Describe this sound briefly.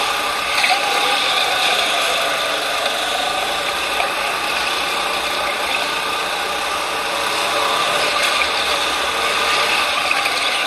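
Go-kart running hard around an indoor track, heard from on board: the motor's pitch rises and falls as it slows for corners and speeds up again, along with a steady rattle from the chassis.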